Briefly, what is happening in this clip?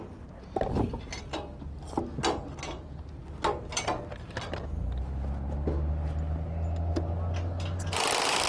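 Cordless impact wrench hammering on track fasteners in two long runs.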